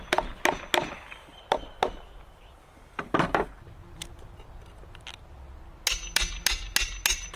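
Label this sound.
hammer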